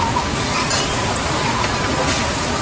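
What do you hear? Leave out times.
Hot oil sizzling and crackling steadily as oyster fritters deep-fry in a large wok, with a few sharp clicks of metal frying utensils against the pan.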